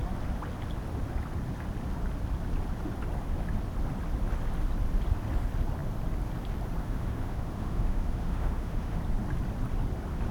Soundscapes > Nature
A small stream flows through Tenorio National Park in Costa Rica. The water bubbles pleasantly, and the wind blows through the trees. Recorded with an Olympus LS-14.